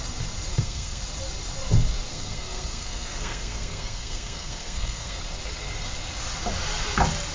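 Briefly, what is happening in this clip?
Butter sizzling under burger bun halves toasting cut side down in a hot non-stick pan, with a couple of soft knocks from handling the bun.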